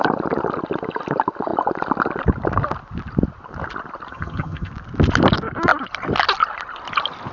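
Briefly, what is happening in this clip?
Muffled gurgling and sloshing of pool water as the microphone goes below the surface.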